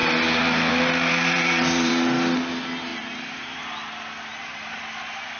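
Live rock band holding a loud, distorted electric-guitar chord that rings out and cuts away about two seconds in. It leaves a quieter, steady wash of noise.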